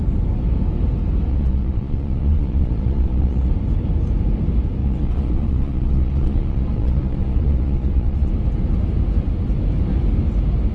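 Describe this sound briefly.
Steady in-flight cabin noise of an Airbus A319-111 at a window seat: the constant low rumble of its CFM56 jet engines and airflow, with faint steady hums running through it.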